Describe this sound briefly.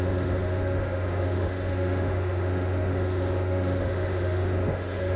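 Small boat's outboard motor running steadily at speed, a loud low drone with several steady higher tones, with wind buffeting the microphone and water rushing past the hull.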